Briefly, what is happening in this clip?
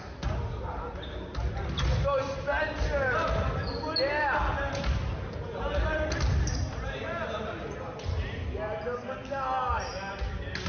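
Players' voices calling out and chatting in a large gym, with scattered sharp slaps of a volleyball being hit and bouncing on the hardwood court.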